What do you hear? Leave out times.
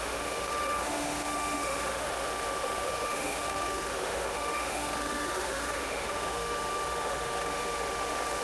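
Handheld hair dryer with a comb attachment running steadily while blow-drying hair: a constant rush of air with a steady whine from the motor.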